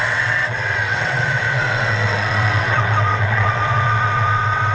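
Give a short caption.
Sportsman stock car's engine, heard from inside the car at racing speed. Its pitch climbs under throttle and sinks as the driver lifts.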